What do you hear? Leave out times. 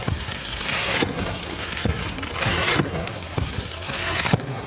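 Consumer fireworks going off in quick succession: a dense, continuous run of bangs, pops and crackling from aerial shells and firecrackers. A steady low hum runs underneath.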